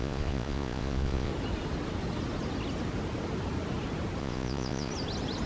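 Pond-side outdoor ambience with a steady low rumble on the microphone; near the end a small songbird sings a quick run of high, falling notes, with a few faint chirps before it.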